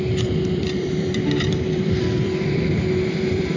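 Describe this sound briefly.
A few sharp metal clicks and clinks as a Jetboil cooking cup is set onto its burner on a gas canister, over a steady low rumble.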